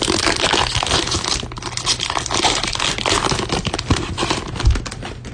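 A foil trading-card pack being torn open and crinkled by hand as the cards are worked out of it, a dense crackle of ripping and rustling wrapper that thins out near the end.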